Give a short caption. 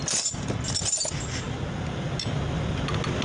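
Steel combination spanners clinking and tapping against the clutch pressure-plate bolts of a Bajaj Pulsar motorcycle during a clutch-plate change.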